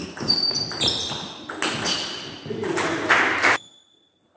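Table tennis rally: the plastic ball clicking off the rubber bats and the table in quick succession. The hits stop about three and a half seconds in.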